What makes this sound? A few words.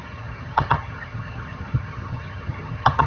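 computer keyboard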